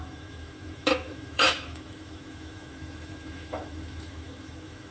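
Metal spatula clinking against an iron tawa while handling a paratha: two sharp clinks about a second in, half a second apart, the second the louder, then a faint tap later.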